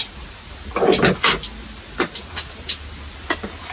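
Light plastic clicks and knocks from handling a Kenwood CAP70 electric can opener as a small part is pushed into a hole in the side of its housing: a few scattered taps, with a small cluster about a second in.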